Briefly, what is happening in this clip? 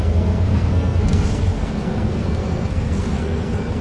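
Inside a Scania Citywide low-floor city bus on the move: a steady low engine drone with road rumble, and a faint whine that slowly rises and falls in pitch.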